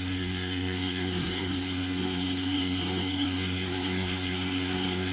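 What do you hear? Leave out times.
Rotax 582 two-stroke engine of a Bushbaby light aircraft running at low power while the plane taxis.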